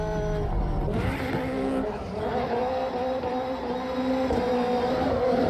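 Subaru gymkhana drift car's engine held at high revs while it drifts and spins its tyres in smoke. The engine note rises slightly, dips briefly about half a second in, then holds steady.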